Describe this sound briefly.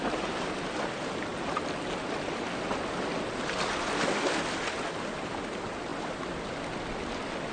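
Steady sea ambience.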